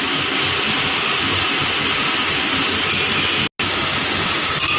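Chopped onion and tomato sizzling steadily in hot oil in an aluminium pressure cooker, with a steady even hiss. The sound cuts out for an instant about three-quarters of the way through.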